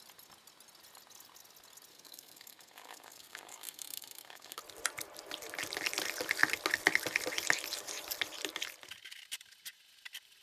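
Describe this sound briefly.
Thick orange paint being stirred in a plastic tub with a stir stick.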